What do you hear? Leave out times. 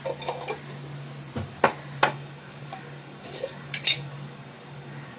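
Kitchen utensils clinking.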